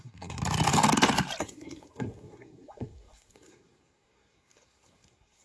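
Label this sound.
toy car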